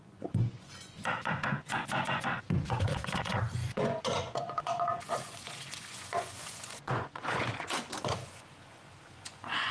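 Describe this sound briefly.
Cooking sounds at a nonstick pan: food sizzling and frying with crackles, knocks and scrapes of stirring.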